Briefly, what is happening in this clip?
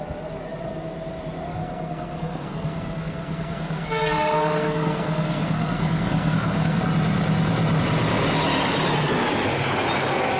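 Diesel-hauled passenger train approaching at speed.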